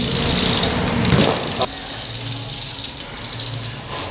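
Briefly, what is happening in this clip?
BMX bike rolling on tarmac.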